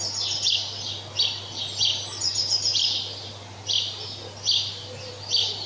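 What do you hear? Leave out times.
Dawn chorus of garden birds.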